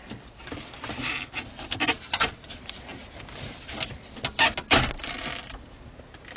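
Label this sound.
dashboard trim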